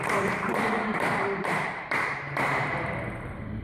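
Spectators' applause dying away, with sharp claps standing out at a steady pace of about two a second until near three seconds in.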